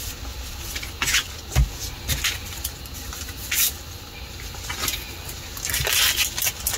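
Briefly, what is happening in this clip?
Pokémon trading cards being slid into plastic card sleeves and laid down: faint, scattered rustles and light clicks, with two low knocks on the table.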